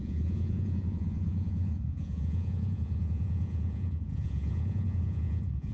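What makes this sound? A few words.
car engine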